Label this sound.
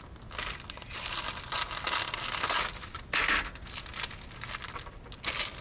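plastic bag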